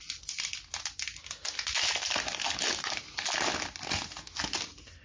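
Foil wrapper of a Pokémon booster pack crinkling and tearing as it is ripped open and the cards are pulled out, a dense crackle with louder bursts about two, three and three and a half seconds in.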